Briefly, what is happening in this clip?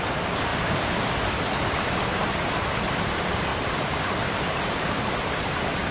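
Steady rain: an even hiss of falling drops that holds level throughout, with no thunder.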